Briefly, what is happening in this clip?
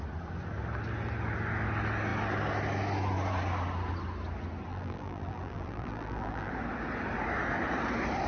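Road traffic on the coastal road: cars pass one after another, each swelling and fading.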